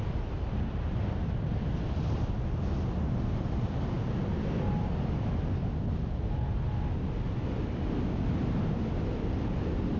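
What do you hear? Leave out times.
Wind buffeting the microphone: a steady, loud rumble of rushing air, heaviest in the low end.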